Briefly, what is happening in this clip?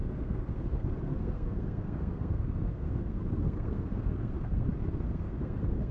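Steady rush of wind on the microphone over a motorcycle running at road speed.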